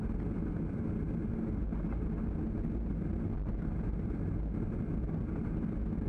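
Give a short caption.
Steady cabin noise of a jet airliner taxiing, heard from inside by the window: the engines' low hum and rumble at taxi power, holding an even level, with a few faint clicks.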